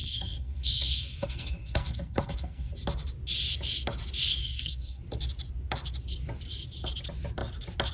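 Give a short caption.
White chalk scratching and tapping faintly on light blue paper as snow dots and short strokes are drawn: several brief scratchy stretches with light taps between them.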